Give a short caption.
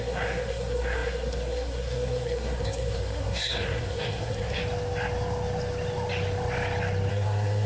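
Bush ambience at a waterhole: scattered short bird chirps and calls over a constant steady tone and a low background rumble.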